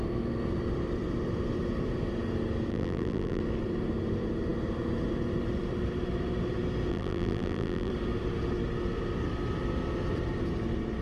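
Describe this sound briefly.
A group of motorcycles running steadily at highway speed, their engine notes drifting slowly up and down, under heavy wind rush.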